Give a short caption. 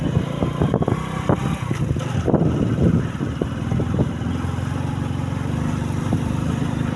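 Engine and road noise of a moving vehicle, a steady low rumble.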